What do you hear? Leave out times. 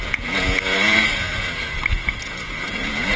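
2009 KTM 250 EXC two-stroke enduro bike engine under riding load, revving up and falling back again and again as the throttle opens and closes. Wind rushes over the bike, with a few sharp knocks from bumps.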